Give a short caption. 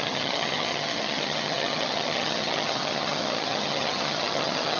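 Waterfall: several falls plunging into a rock pool, a steady, unbroken rush of falling water.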